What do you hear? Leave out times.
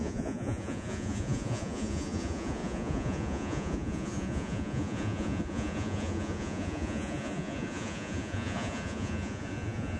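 Cars of a BNSF double-stack container train rolling past.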